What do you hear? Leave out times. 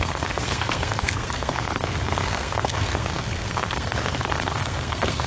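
Rain falling steadily on shallow floodwater, an even hiss made of many small, fine drop ticks.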